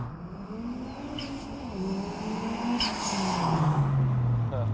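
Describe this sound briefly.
Audi RS2's turbocharged inline five-cylinder engine, fitted with a modern aftermarket turbocharger, accelerating hard. The revs climb and drop several times with each gear change, and turbo hiss rushes in around the shifts.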